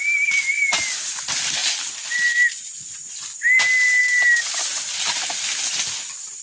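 A long-pole cutting blade jabbed into the bases of oil palm fronds: a string of scraping, rustling strikes. Four short, steady, high whistling tones come in among them.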